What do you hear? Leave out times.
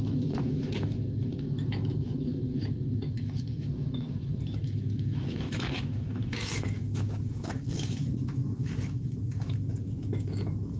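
Metal clanks and clinks as the lid and tools of a small metal-casting furnace are handled.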